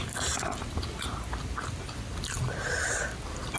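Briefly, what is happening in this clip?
A person chewing a mouthful of fried samosa close to the microphone: soft wet mouth sounds, small crunches and lip clicks.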